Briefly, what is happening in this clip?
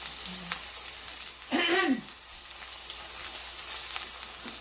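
Rib steak searing in a hot cast iron skillet greased with rendered beef fat, sizzling steadily. A few brief knocks come through the sizzle.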